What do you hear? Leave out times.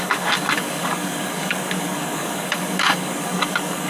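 A handful of light plastic clicks and taps from handling a Hornby OO-gauge Class 92 model locomotive.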